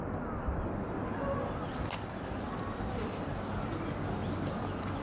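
Steady outdoor background noise with a low rumble and faint distant sounds, broken by one sharp click about two seconds in.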